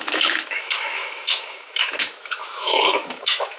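Mouth sounds of someone tasting a sports drink: a quick run of lip smacks and tongue clicks, with a fuller smack or gulp about two and a half seconds in.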